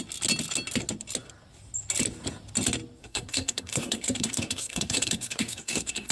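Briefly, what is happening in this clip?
Hand ratchet clicking in quick runs of strokes as an exhaust manifold bolt or stud is backed out.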